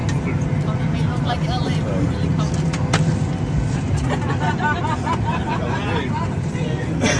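Steady low hum of an airliner cabin with passengers' voices murmuring over it; a sharp click about two and a half seconds in.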